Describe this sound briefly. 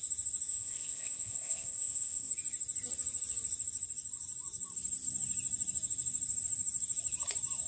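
Chickens clucking, short calls scattered through, over a steady high-pitched whine.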